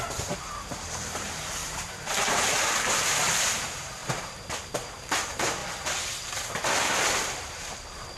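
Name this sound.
palm fronds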